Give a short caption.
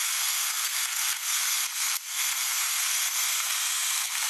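Water rushing through a campsite hookup hose.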